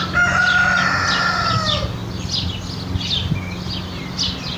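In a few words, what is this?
rooster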